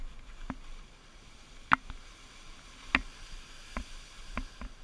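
Skis sliding over slushy spring snow with a steady rush, broken by sharp clicks and clacks, the two loudest about two and three seconds in.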